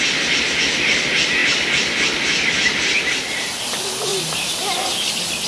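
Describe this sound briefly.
Outdoor forest ambience. Insects chirr in a dense, fast pulsing chorus over a thin, high, steady tone.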